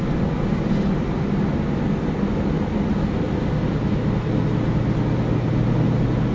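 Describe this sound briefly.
Inside a moving MAN A20 Lion's City Ü city bus, heard from the rear seats: a steady diesel engine and driveline rumble with road noise.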